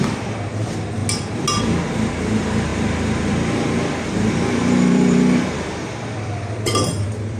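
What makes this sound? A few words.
motor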